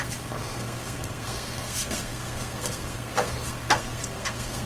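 A paintbrush spreading paint on a car's steel floor pan: a handful of faint clicks and scuffs at uneven intervals, over a steady low hum.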